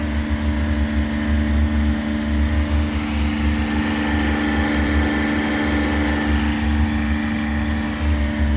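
Cumond CW-DW25 engine-driven high-pressure washer running, its engine and brass-headed plunger pump making a steady hum over an uneven low pulsing.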